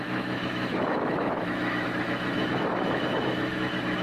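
Peugeot 106 rally car's four-cylinder engine idling steadily, heard from inside the cabin, with a couple of brief hissing noises over it.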